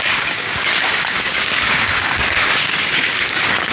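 Maize leaves rustling and brushing against the person and the camera as someone walks between the corn rows, with scattered crackles and footsteps. A thump right at the start.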